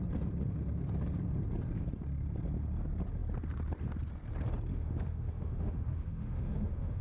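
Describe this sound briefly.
Alpine coaster sled running fast down its steel rail, its wheels giving a loud, steady rumble with scattered clicks and rattles over the track joints.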